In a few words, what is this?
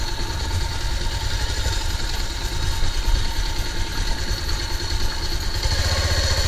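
motorcycle engine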